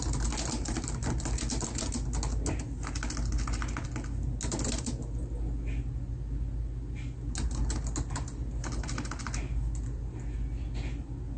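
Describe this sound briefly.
Typing on a laptop keyboard.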